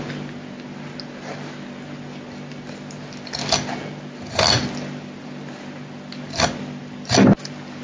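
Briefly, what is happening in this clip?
A filleting knife cutting along the backbone of a sea bream: scattered quiet crunches and clicks, about a dozen, as the blade works over the bones.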